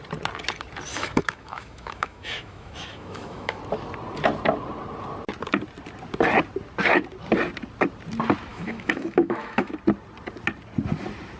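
Goats nibbling and chewing right at the camera: an irregular run of clicks, crunches and knocks, busiest in the middle.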